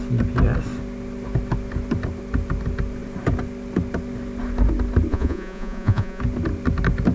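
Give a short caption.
Typing on a computer keyboard.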